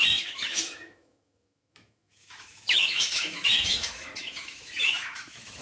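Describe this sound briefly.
Budgerigars chattering and warbling in bursts of rapid, high chirps, with short pauses between the bursts.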